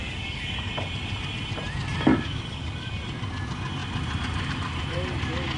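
Diesel-hauled passenger train receding down the track, a steady low rumble. There is one sharp knock about two seconds in.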